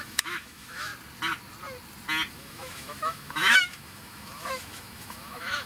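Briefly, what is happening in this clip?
Geese honking: many short calls at irregular intervals.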